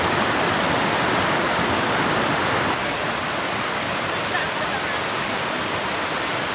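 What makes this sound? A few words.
river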